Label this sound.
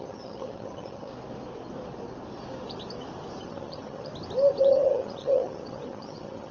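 dove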